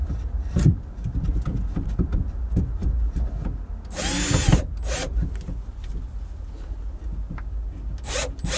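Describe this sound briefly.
Cordless drill-driver driving plasterboard screws through plasterboard into a timber batten, in several short bursts, its pitch rising and falling as each screw goes in. A few sharp clicks fall between the bursts.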